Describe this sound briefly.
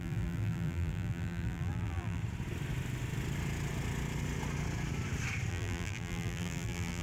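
Several small motorcycles running in a group, their engines giving a steady low hum. People talk faintly over the engines.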